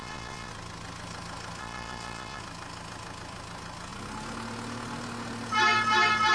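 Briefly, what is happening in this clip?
Dubbed-in heavy diesel engine sound running steadily.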